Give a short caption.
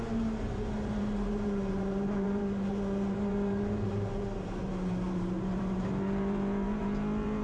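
Honda Civic race car's B-series VTEC four-cylinder engine running at high revs under hard driving, heard from inside the cockpit.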